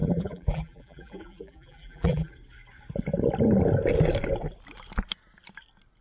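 Swimming-pool water sloshing and gurgling around the camera's microphone, with a sharp knock about two seconds in and a louder burst of splashing a second later.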